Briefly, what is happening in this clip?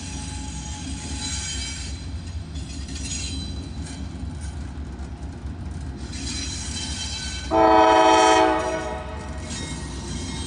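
Norfolk Southern AC44C6M diesel locomotive sounding its chime air horn in the grade-crossing pattern: two long blasts, a short one and a final longer one, over the rising rumble of the approaching train.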